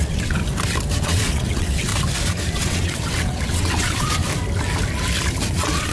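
A hand-formed sand-cement block dunked into a tub of water and crumbled by hand: water sloshes and trickles while gritty pieces crackle and patter into the water.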